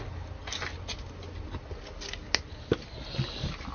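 A few scattered sharp clicks, with a low hum that drops away about two seconds in.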